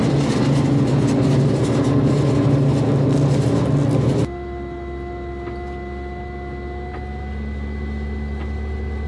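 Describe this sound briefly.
Snobear tracked ice-fishing vehicle driving over the ice, heard from inside the cabin.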